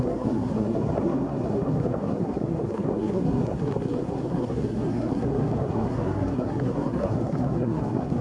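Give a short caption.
Steady rushing noise of a vehicle moving along a road: wind and road noise on the microphone, with no change in level.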